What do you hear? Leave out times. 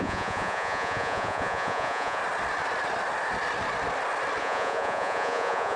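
A passenger train hauled by an EP07 electric locomotive passing close at speed: a loud, steady rush of wheels on rail.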